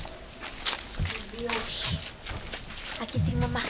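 Slow footsteps and scuffing over rough ground with clothing rustle, a few soft knocks, and brief low murmured voices near the end.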